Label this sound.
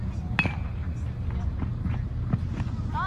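baseball bat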